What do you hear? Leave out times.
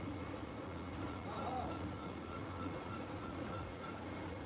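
Lathe running with a steady high-pitched whine and a low hum, its turning tool cutting a spinning cylindrical handle blank.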